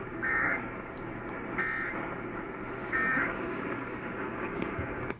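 Three short Emergency Alert System (SAME) data bursts, a buzzy warble of paired tones, come from an AM radio about 1.4 seconds apart over steady radio hiss. Their brevity marks them as the end-of-message (NNNN) code that closes an alert.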